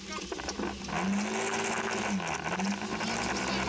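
Scooter engine accelerating, its pitch rising about a second in, dropping briefly around two and a half seconds as the throttle eases, then climbing again, over a steady rush of wind and wet-road noise.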